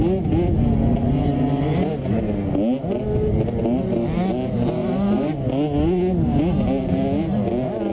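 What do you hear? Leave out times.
Small motocross dirt bike engine revving hard and continuously around a dirt track, its pitch climbing and falling over and over with throttle and gear changes. Heard from the rider's helmet, with other small bikes racing close by.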